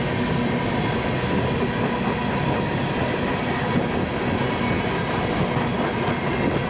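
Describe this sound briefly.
Empty coal hopper cars rolling past at speed, a steady rumble with fast clicking of steel wheels on the rails.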